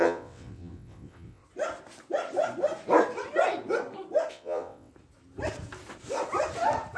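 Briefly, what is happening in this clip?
Dogs barking in runs of short, quick barks.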